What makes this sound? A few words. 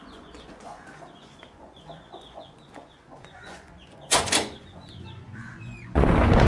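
wind noise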